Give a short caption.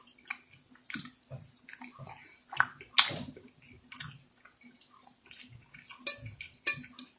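Close-up eating sounds: a metal fork clicking and scraping on a glass plate, with chewing and wet mouth noises in short, scattered bursts.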